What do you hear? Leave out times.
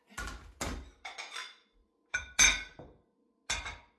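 Dishes and kitchen utensils being handled and put away: about ten irregular clinks and knocks.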